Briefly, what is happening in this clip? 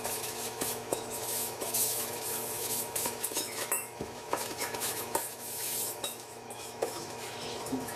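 Yamada carbon steel wok being scrubbed and rinsed in a stainless steel sink with water splashing and the metal wok knocking and clattering against the sink.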